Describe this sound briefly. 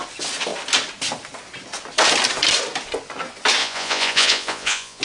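Go-bars being sprung into place to clamp a harpsichord soundboard during gluing: irregular wooden clacks and knocks, often several in quick succession, as a few people set the bars fast.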